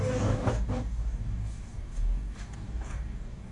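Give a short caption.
Small clicks and knocks of a screwdriver and screw being handled on a laptop's plastic base, over a steady low rumble that slowly fades.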